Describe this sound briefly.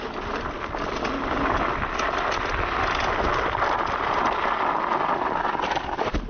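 Steady rushing of wind and tyre noise from an electric scooter being ridden along a track, with a low rumble underneath.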